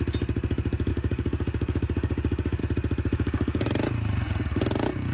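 2019 Honda CRF110F's single-cylinder four-stroke engine, breathing through a newly fitted Pro Circuit T-6 exhaust, idling steadily just after starting. From about three and a half seconds in it is revved in three short throttle blips, about a second apart.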